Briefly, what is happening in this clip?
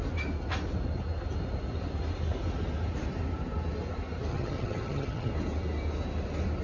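Several CSX diesel locomotives passing close by, their engines giving a steady low rumble over wheel and rail noise.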